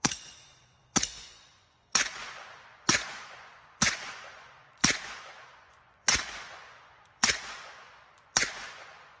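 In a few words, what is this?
gunshot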